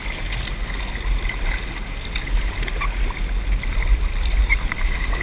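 Fast muddy river water rushing and splashing around a plastic kayak as it is paddled, with a few faint paddle strokes in the water over a steady low rumble.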